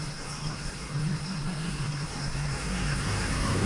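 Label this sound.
bus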